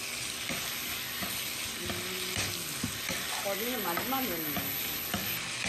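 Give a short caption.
Sliced zucchini sizzling as it stir-fries in a nonstick frying pan.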